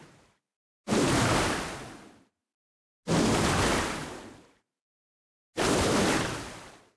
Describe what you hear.
Water Whoosh
swash, woosh, swhish, swish, swosh, water, whoosh